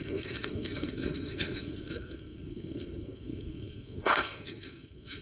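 A single sharp crack of a spring-piston pellet rifle firing, about four seconds in. It is preceded by rustling leaves and small clicks of the rifle being handled.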